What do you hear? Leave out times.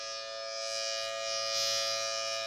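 Federal Signal Thunderbolt 1000T B-Series rotating dual-tone warning siren sounding a steady alert tone, two notes held at a constant pitch.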